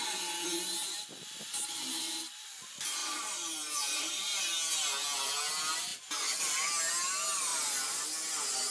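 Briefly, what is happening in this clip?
Angle grinder with a cutting disc cutting through a motorcycle fuel tank's sheet steel. It gives a harsh, loud whine that wavers in pitch as the disc bites, with several brief dips where the cut eases off. The grinder is cutting away the tank's leaking bottom so a new sheet can be fitted.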